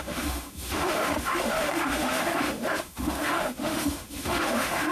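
Thin vermicelli frying in oil and butter in a pan, sizzling as a wooden spoon stirs and scrapes it around the pan, toasting it toward golden brown.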